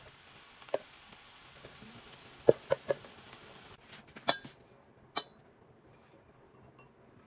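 Kitchen tongs clicking and tapping against a stainless steel mixing bowl as salad is served into a bowl. There are a few short, sharp clicks, three of them in quick succession about two seconds in, over a faint room hiss.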